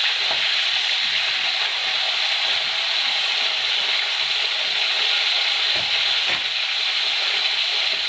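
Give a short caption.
Sliced eggplant frying in hot oil in an aluminium wok.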